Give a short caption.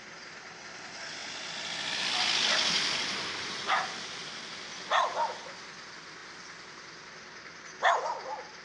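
A group of dogs barking in quick volleys of short barks, with pauses between the volleys.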